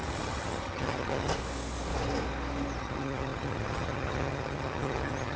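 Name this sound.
motor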